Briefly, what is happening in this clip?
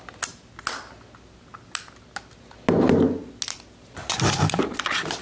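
Scattered clicks and taps of camera batteries and a charger or camera body being handled and snapped in and out on a wooden table, with a few louder bumps and rustles of handling in between.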